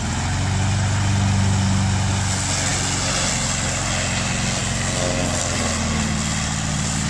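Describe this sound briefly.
The Black Shark 800 remote-control slope mower's 764 cc two-cylinder gasoline engine running steadily while it mows, its pitch dipping and recovering several times as the load changes.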